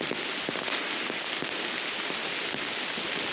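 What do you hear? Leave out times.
Steady rain pattering through woodland: an even hiss with many irregular drop ticks close by.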